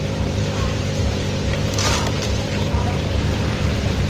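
Steady low mechanical hum of several tones, with a short rustle about two seconds in.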